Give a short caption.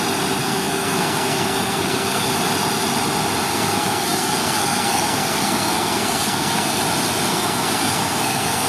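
Massey Ferguson 7274 Cerea combine harvester running steadily under load while cutting and threshing spring barley. Its diesel engine and threshing machinery make an even mechanical drone with faint steady tones over it.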